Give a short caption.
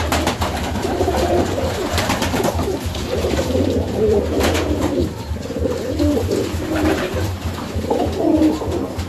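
Domestic fancy pigeons cooing, many calls overlapping without a break, with a few short sharp clicks among them and a low steady hum beneath.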